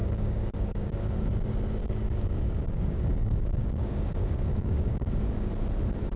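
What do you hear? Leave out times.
Yamaha Aerox 155 scooter's single-cylinder engine pulling up to speed.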